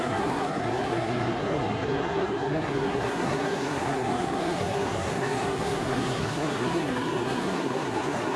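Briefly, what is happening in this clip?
Engines of several IMCA Sport Modified race cars running together at racing speed, a loud continuous din whose pitch wavers up and down.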